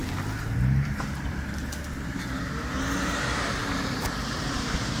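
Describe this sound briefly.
An off-road 4x4 SUV's engine running and revving, rising and falling, as the vehicle crawls along muddy, water-filled ruts.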